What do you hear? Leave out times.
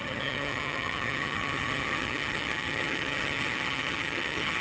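Can-Am Renegade 800 ATV's V-twin engine under way, its revs rising and falling again and again with the throttle, over a steady rushing noise.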